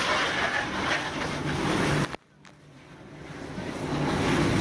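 Steady rushing noise of a burning car being knocked down with a fire hose: water spray and flames together. The sound cuts out abruptly a little over two seconds in, then swells back up over the next two seconds.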